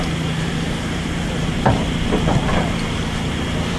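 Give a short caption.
Floured fish fillets frying in olive oil in a hot pan, a steady sizzle.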